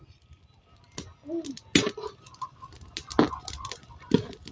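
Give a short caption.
Metal spatula scraping and clinking against a wok while stirring tapa, in irregular strokes.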